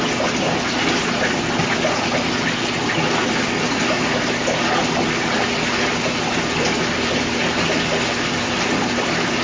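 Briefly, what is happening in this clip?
Water running steadily in a goldfish aquarium, a continuous rush of splashing water such as a filter or pump return makes, with a faint steady low hum beneath.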